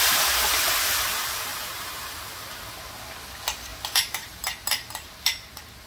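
Tomato puree poured into hot ghee and fried onion paste in a stainless steel kadai: a loud sizzle that starts suddenly and fades away over about three seconds. From about three and a half seconds in, a metal spoon scrapes and taps against a glass bowl, sharp clicks a few times a second, as the last of the puree is scraped out.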